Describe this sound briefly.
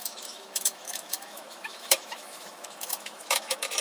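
Scattered light metallic clicks and clinks as bolts and fittings are handled and tightened by hand on the steel frame of a homemade hydraulic press.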